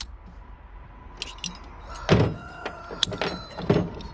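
Steel chain and metal parts of dog-proof raccoon traps clinking and clanking as they are handled, with a louder clank about two seconds in and several sharper clicks after it.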